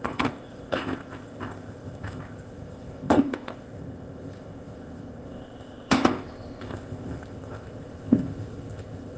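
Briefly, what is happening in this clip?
Soya chunks simmering in water in a stainless-steel pot, a soft steady bubbling under a faint low hum, with a few sharp knocks against the pot.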